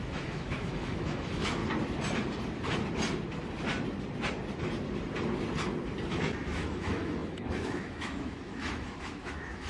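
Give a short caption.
Goods train passing close by: a diesel locomotive's engine rumbles as it comes through.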